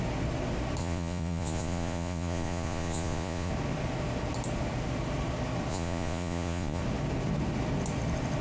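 Computer mouse button clicking about nine times at irregular intervals, twice in quick double-clicks, as the view on screen is turned. A steady low hum runs underneath.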